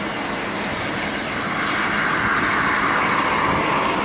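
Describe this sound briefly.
Case IH Axial Flow 9230 combine harvester running while cutting wheat.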